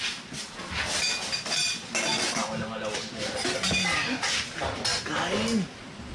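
Spoons and a ladle clinking against a metal wok, bowls and plates as food is dished out and eaten: a string of sharp clinks, several with a short metallic ring.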